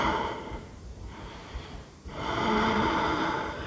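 A man breathing audibly through his nose while holding a yoga backbend: two long, hissing breaths, the second starting a little past two seconds in.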